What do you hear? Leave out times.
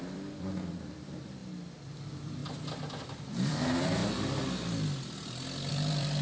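Off-road 4x4 engine revving up and down over and over, its pitch rising and falling with each burst of throttle.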